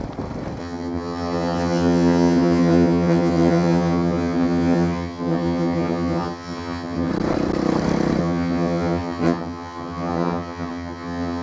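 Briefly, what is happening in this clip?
Dirt bike engine running under changing throttle on a rough trail, its note swelling and easing as the rider accelerates and backs off.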